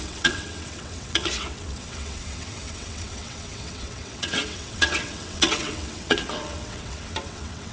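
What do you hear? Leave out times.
Metal spatula scraping and tossing stir-fried salted mustard greens and meat in a wok, over a steady sizzle.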